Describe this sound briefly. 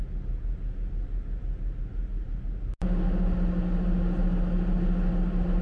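Large car ferry's engines and machinery running with a steady low rumble, heard from the open deck.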